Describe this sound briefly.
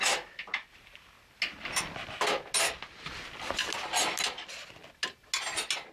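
Hand tools and metal parts clinking, knocking and scraping irregularly against the underside of an ATV as bolts are worked on by hand, in clusters of quick clatter with short pauses between.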